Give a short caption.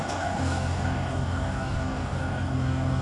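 Engine of a canal tour boat running steadily as the boat moves along the canal: a constant low hum with a thin steady whine above it.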